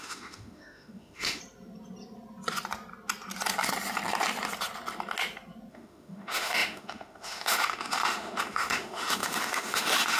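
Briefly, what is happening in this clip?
Small white paperboard box handled and pried open by fingers: irregular rustling and scraping of thin cardboard flaps, broken by a few sharp clicks.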